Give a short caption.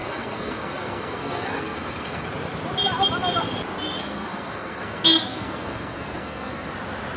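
Street traffic noise with several short vehicle horn toots.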